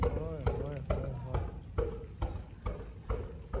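Footsteps squelching through wet mud and shallow water, about two steps a second. A voice is heard briefly in the background about half a second in.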